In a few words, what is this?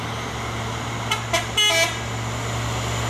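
truck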